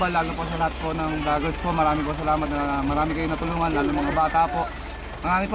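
A man talking, over a steady low rumble.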